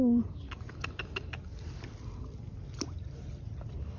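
A short drawn-out "oh" exclamation, then a quick run of about half a dozen light clicks and, about three seconds in, one sharp click.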